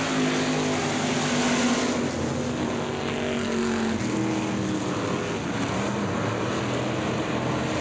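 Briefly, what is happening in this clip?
Several dirt-track stock cars racing laps together, their engines running hard and rising and falling in pitch as they work through the turns.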